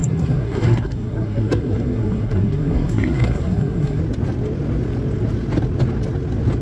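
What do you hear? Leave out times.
Excavator engine running steadily as heard from inside the cab, its drone strengthening briefly several times as the hydraulics take load. Scattered knocks and clatter from the bucket scraping and dumping soil and stones.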